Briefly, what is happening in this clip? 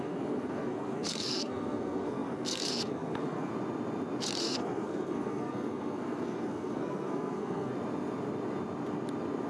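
Steady drone of an airliner cabin in flight: engine and airflow noise.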